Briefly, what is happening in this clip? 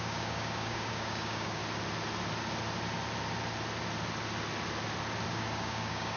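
Fire engines running steadily at a fire scene, a constant engine drone under heavy tape hiss.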